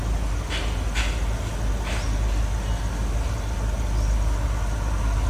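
Approaching WDG4 diesel-electric freight locomotive's two-stroke engine running as a steady low rumble, growing slightly louder in the second half. A few short sharp high sounds about a half to two seconds in.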